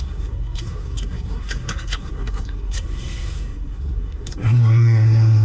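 Eating sounds: small clicks of a spoon and chewing, then about five seconds in a man's low, steady hummed "mmm" of enjoyment held for about a second, the loudest sound.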